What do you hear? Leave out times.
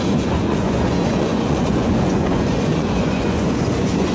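Freight cars of a CSX train, covered hoppers and bulkhead flatcars, rolling past close by. The steel wheels make a steady rumble and clatter over the rail joints.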